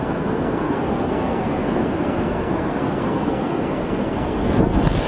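Sea surf washing and breaking, with wind buffeting the microphone: a steady rushing noise with a deep rumble underneath.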